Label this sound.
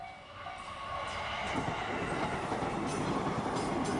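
level crossing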